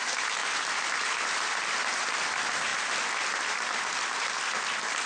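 Audience clapping steadily, a dense even patter of many hands.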